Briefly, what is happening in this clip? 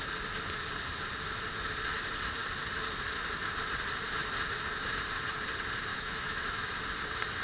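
Steady rush of an underground waterfall, with its spray falling directly on a head-mounted camera, so the sound is muffled.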